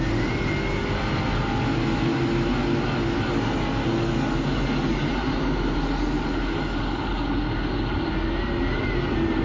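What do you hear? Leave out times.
A field of dirt-track modified race cars with engines running hard.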